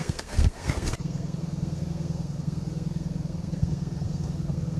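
Footsteps crunching and thudding in snow for about a second, then a vehicle engine running with a steady low, pulsing hum.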